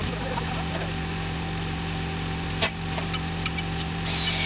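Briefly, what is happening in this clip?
Steady machine hum.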